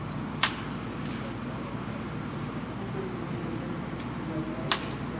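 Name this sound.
baseball bat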